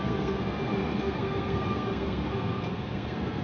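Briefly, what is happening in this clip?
Embraer E-175's GE CF34 turbofan engines running at low ground power, heard inside the cabin as a steady loud rumble with several steady whining tones. A few faint ticks sound over it.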